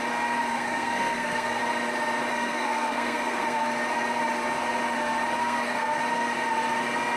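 KitchenAid stand mixer's motor running at a steady speed, driving a pasta roller attachment that is sheeting ramen dough. It gives a steady whine with a higher overtone, wavering slightly in pitch.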